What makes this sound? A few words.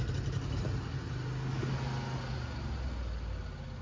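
engine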